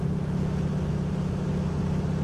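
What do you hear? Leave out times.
Engine and propeller drone of a high-wing light aircraft in cruise, heard from inside the cabin: a loud, steady low drone that does not change in pitch.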